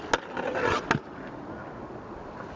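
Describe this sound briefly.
Stunt scooter wheels rolling on rough asphalt.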